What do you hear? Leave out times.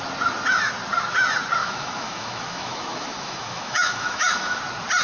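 Bird calling.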